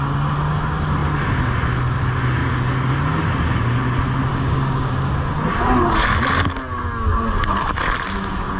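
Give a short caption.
Kawasaki stand-up jet ski engine running hard, its pitch climbing and dropping as the throttle changes, over a hiss of water spray.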